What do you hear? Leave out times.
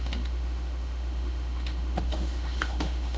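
Cola poured from a bottle into a cup, a scatter of small clicks and splashes as the soda fills and fizzes, over a steady low electrical hum.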